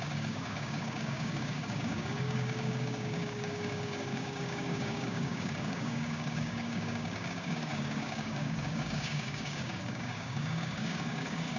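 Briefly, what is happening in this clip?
Steady din of a pachinko parlour, with many machines' sounds blended into a dense noise.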